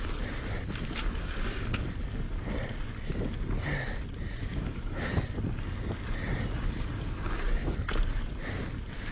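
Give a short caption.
Mountain bike riding down a dirt trail: steady wind rush on the microphone over the rumble and rattle of tyres and bike on the dirt, with sharp knocks from bumps and roots.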